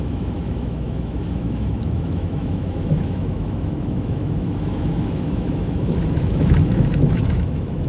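Steady low rumble of tyre and wind noise inside a car's cabin while driving on a snow-covered highway in blowing wind, with a few louder thumps about six and a half seconds in.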